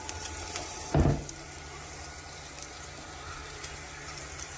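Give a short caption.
Steak and hot dogs sizzling on a PowerXL smokeless electric grill over a steady low hum from the grill's fan.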